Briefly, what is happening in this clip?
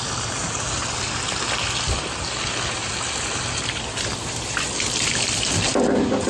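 Garden hose running water into the fill port of a steel drum lawn roller, filling it with water for weight: a steady rush of water.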